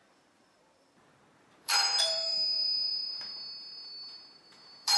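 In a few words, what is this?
doorbell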